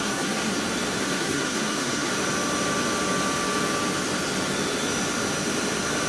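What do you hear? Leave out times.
Kitamura CNC milling machine cutting under flood coolant.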